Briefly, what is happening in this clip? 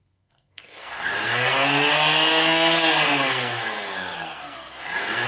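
Milwaukee ROS 150 E-2 corded random orbital sander running unloaded in the air.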